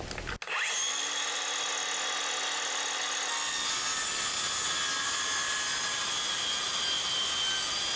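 Cordless circular saw starting up about half a second in and running steadily as its blade is slowly plunged down into plywood. It gets louder about three seconds in as the blade sinks into the wood.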